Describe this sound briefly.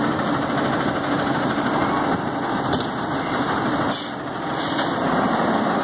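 Automated side-loading garbage truck.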